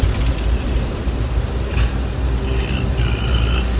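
Passenger train running along the track, heard from inside the car: a steady low rumble with a few sharp clicks and knocks from the wheels on the rails.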